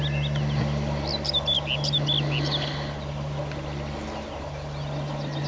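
Small songbirds chirping and trilling over a steady low hum: a burst of sharp high chirps in the first half, then a fast, even trill near the end.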